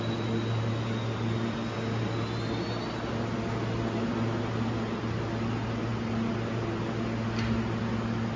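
R160 subway train standing at an underground platform, its on-board equipment and air-conditioning giving a steady hum over an even hiss, with one faint click about seven and a half seconds in.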